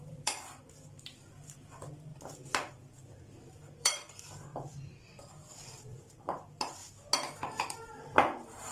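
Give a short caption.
Raw chicken pieces being tossed by hand in a glass mixing bowl of dry flour and cornflour, with irregular taps and clinks against the glass.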